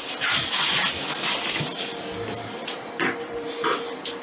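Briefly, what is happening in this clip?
Footsteps scuffing and knocking on bare concrete.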